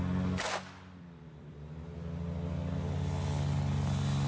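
A single .22 LR shot from a Walther P22 pistol about half a second in, a sharp crack, with steady low tones running underneath.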